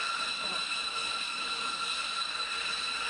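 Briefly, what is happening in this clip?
B-2 Spirit's General Electric F118 turbofan engines running on the ground: a steady high-pitched jet whine with several fixed tones.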